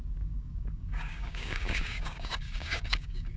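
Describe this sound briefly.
Scraping and rubbing of a camera being handled at close range inside a car, with a rapid run of clicks that dies away.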